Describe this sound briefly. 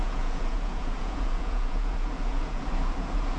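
Wind buffeting a handlebar-mounted action camera's microphone on a moving bicycle, with no wind reduction applied: a steady, heavy low rumble under a constant rolling hiss.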